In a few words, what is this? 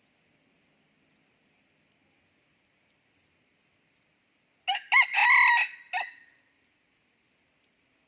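junglefowl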